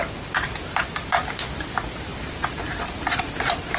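Light, irregular clicks of a small Pozidriv screwdriver working in the screws that hold a traffic light's plastic lens, as the screws are undone; about a dozen small ticks.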